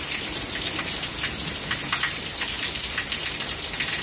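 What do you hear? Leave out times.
Steady rain falling.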